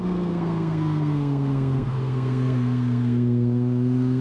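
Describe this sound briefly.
Ford AU Falcon's straight-six engine through Pacemaker extractors, a high-flow cat and a 2.5-inch catback exhaust with centre muffler, revving up and easing off again several times.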